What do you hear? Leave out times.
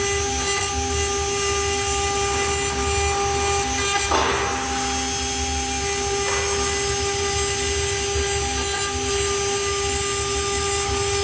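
CNC wood router running: the spindle whines steadily while a small end mill cuts a pocket into a wooden board.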